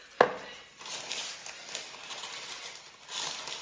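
A wire whisk stirring flour into a wet egg-and-oil bread dough base in a bowl, an uneven scraping and swishing, with one sharp knock about half a second in.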